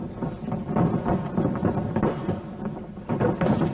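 Irregular sharp slaps and thumps from two fighters in a ring, about six or seven of them, the loudest about a second in and just past two seconds: strikes landing and feet on the ring canvas.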